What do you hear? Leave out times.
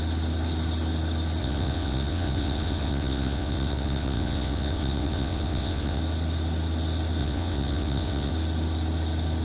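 Borewell drilling rig running steadily while drilling: a loud, constant low engine drone with a steady hiss over it as water and rock cuttings are blown up out of the bore.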